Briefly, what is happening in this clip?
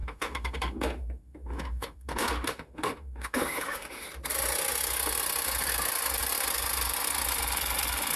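Plastic toy kitchen pieces (toy bread, a toy toaster, a plate and small toy food) being handled, with many short clicks, taps and knocks.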